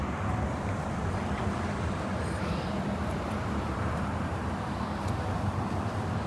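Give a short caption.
A steady low rumble of motor traffic, with a faint engine hum under it.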